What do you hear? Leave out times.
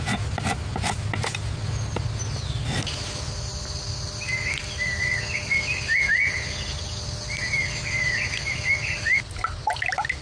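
Liquid dripping in quick, sharp plinks.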